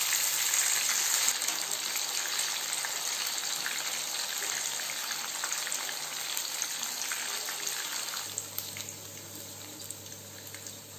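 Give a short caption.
Masala-coated quail pieces frying in hot oil in a frying pan: a loud, steady sizzle.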